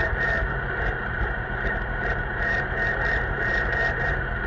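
Vintage tractor engine running steadily as the tractor drives along the road, heard close up from the driver's seat, with a steady high whine and frequent light rattling over the engine note.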